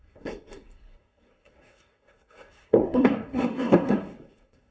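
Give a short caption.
Ball-bearing drawer slides and a sheet-aluminium drawer box being worked in and out: several metal sliding strokes with clicks and rubs.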